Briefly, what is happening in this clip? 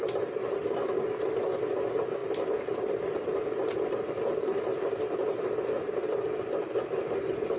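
Broccoli being broken apart and peeled by hand, with scattered sharp snaps and clicks over a steady background hum.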